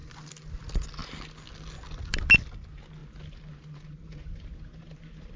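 Steady low hum of a boat's motor with faint water noise. About two seconds in comes a short, sharp knock with a brief high ring.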